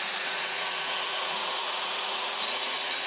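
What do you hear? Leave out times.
CNC router spindle running steadily with a half-inch straight-fluted plunge bit taking a radial finishing pass in plywood. Under a constant whine.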